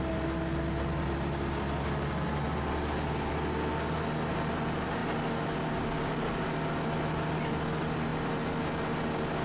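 Scania DSC9 9-litre six-cylinder turbo diesel of a Scania L94IB bus, rear-mounted and driving through a ZF 5HP500 automatic, heard from inside the passenger cabin while under way. Its note shifts about three and a half seconds in.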